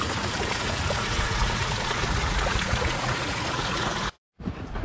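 Small waterfall splashing steadily from an artificial rock mound into a koi pond. It cuts off suddenly about four seconds in, leaving a quieter background.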